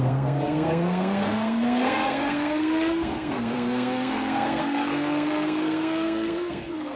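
Car engine under hard acceleration, heard from inside the cabin, its pitch climbing steadily through the gears. It upshifts with a sharp drop in pitch about three seconds in and again near the end, then fades out.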